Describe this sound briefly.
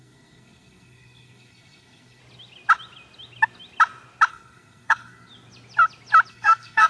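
Wild turkey yelping.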